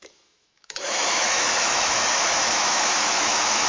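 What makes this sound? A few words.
hair dryer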